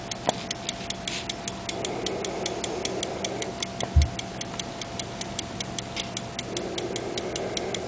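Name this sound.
pocket watch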